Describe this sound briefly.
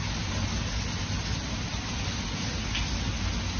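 Steady rain falling, an even hiss with faint scattered ticks of individual drops.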